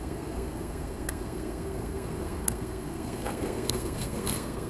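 Steady low room hum with a few faint, scattered clicks and taps as a small circuit board is handled on a workbench.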